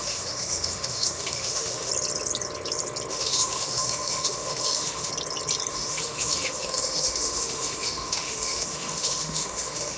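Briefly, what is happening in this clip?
Aquarium air stone bubbling steadily, a constant fizz of small bubbles popping at the water surface, with a faint steady hum underneath.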